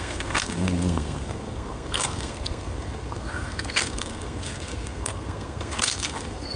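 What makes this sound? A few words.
knife on wood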